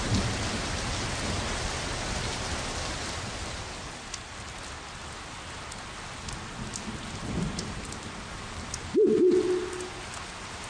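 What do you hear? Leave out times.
Steady rain ambience.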